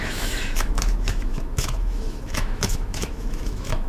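A deck of Lenormand cards shuffled by hand, a faint, irregular run of soft ticks and riffles as the cards slip over one another.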